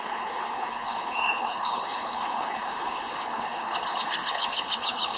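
Outdoor ambience with a steady background hiss and birds calling: a couple of short chirps about one and a half seconds in, then a rapid high trill of about eight notes a second from about four seconds in.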